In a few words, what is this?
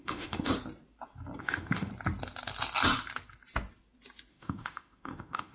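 pry tool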